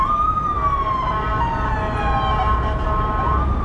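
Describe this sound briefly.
Emergency-vehicle siren wailing.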